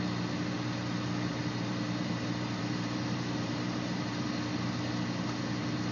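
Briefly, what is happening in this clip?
A steady mechanical drone with a low hum, running evenly without change, with a few faint clicks over it.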